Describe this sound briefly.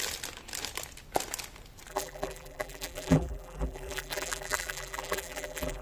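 Electric hand mixer running steadily at one speed, its beaters whipping thick body butter in a stainless steel bowl, with a steady hum and a high whine.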